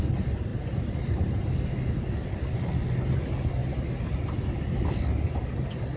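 Steady low rumble of wind and sea noise on a small boat in open swell.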